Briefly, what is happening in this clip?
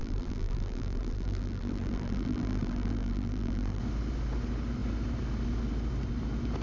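Motorcycle riding at a steady cruising speed on a highway: the engine runs steadily under a constant rush of wind and road noise.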